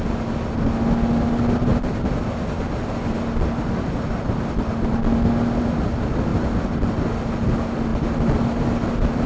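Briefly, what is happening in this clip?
Motorcycle riding at a steady cruising speed.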